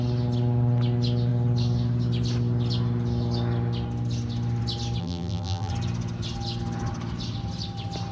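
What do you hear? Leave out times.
A sustained, gong-like ringing drone of several steady tones, slowly fading.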